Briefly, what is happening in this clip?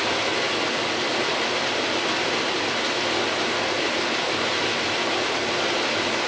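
Metal lathe running and turning a metal rotor shaft, the cutting tool working along it: a loud, steady mechanical din with a few faint clicks.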